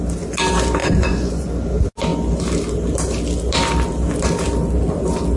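Wooden spoons mixing seasoned shishito peppers in a glass bowl: faint handling of the food with a few light clicks of wood against the glass.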